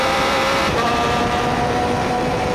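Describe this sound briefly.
Atlantic open-wheel race car's engine accelerating hard, heard from an onboard camera behind the driver with wind noise.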